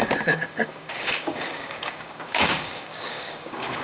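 A short laugh, then a few light clicks and one loud thump about two and a half seconds in as a VW Beetle's door is opened and shut on getting out of the car. The electric motor is already switched off.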